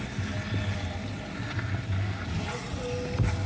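Chicken, tomatoes and dal sizzling in a steel pan as they are stirred with a wooden spoon, with one sharp knock of the spoon against the pan about three seconds in.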